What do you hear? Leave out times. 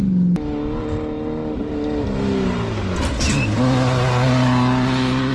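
Off-road desert race vehicles running hard past the camera, one after another, their engines revving up and dropping back through gear changes, with a rush of tyre and dirt noise.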